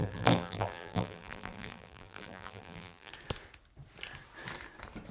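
Remodel ceiling-fan brace bar being spun by hand inside the ceiling: scattered light clicks, knocks and rustling as the bar turns and its pointed feet bite into the wood trusses. The knocks are louder and come thicker in the first second, then thin out, with one sharp click about three and a half seconds in.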